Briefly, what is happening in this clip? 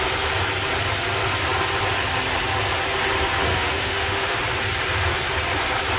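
Finolex wall fan running steadily: an even rush of air from the blades with a steady low hum from the motor.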